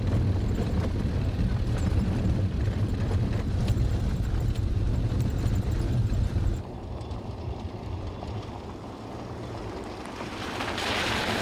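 A UAZ-452 van driving over rough steppe, heard from inside the cabin as a loud, deep engine and road rumble. After a cut about seven seconds in it is quieter, and near the end a loud hiss of water spraying as the van drives through an icy puddle.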